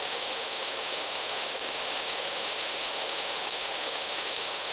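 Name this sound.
rain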